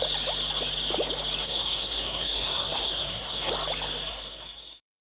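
Night chorus of frogs and insects: a steady high trill with a higher chirp pulsing about twice a second, and scattered short falling calls lower down. The sound cuts off suddenly near the end.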